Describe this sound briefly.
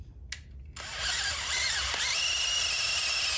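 DeWalt drill boring out a stripped head-bolt hole in the aluminium cylinder head of a GM 6.2 L LT1 V8 through a guide jig, with a steady whine.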